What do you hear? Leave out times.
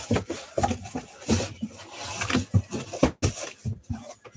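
Irregular rustling, tapping and knocking of things being handled close to the microphone.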